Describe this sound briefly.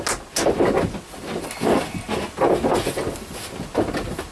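Lightweight prefab shower-stall panels knocking and rattling in irregular bumps as the top piece is pushed and worked down onto the stall walls.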